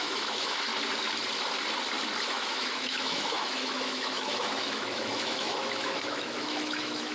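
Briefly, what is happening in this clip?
Shallow water being swept across the floor of an emptied pool with a push broom: repeated splashes and swishes over a steady trickle of water running off the edge.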